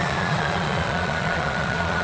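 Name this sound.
car engine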